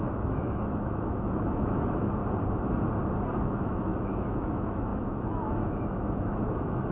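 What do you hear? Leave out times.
Steady, muffled road and engine noise inside a Toyota Tacoma pickup's cabin while it cruises at highway speed.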